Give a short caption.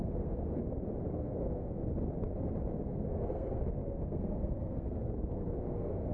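Steady rush of wind on the microphone mixed with the running noise of a moving motor scooter, heard from the pillion seat.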